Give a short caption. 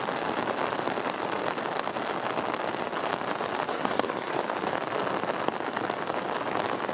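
Rain and a stream of rainwater from the roof gutter pouring and splashing into a barrel of laundry: a loud, steady rushing splash.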